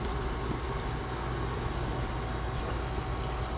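A steady low rumbling hum that does not change.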